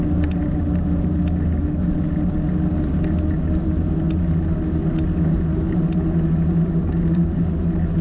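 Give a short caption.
A motor running steadily at an even pitch over a low rumble.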